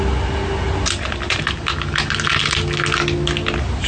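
A quick, irregular run of light clicks and taps, starting about a second in and lasting almost to the end, over a faint steady low tone.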